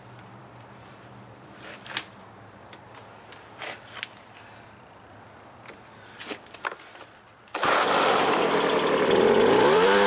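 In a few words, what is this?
leaf blower engine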